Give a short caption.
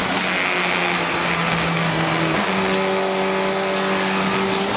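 Renault Clio Cup race car's engine heard from inside the cockpit, pulling hard under full throttle.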